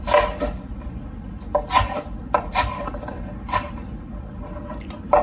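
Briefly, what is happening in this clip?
Chef's knife cutting mini sweet peppers on a wooden cutting board.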